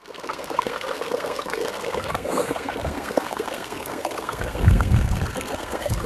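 Small stream trickling and babbling over rocks, a steady watery rush full of small splashes, with a brief low rumble about five seconds in.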